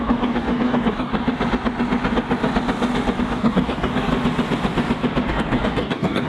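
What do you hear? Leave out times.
A four-cylinder GWR Castle Class 4-6-0 steam locomotive hauling a train of carriages through a station at speed, its wheels clattering on the track.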